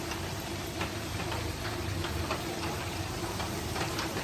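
Battered meat chaap deep-frying in hot oil in a large shallow pan: a steady sizzle with scattered crackles and pops as pieces are dropped in, over a low steady hum.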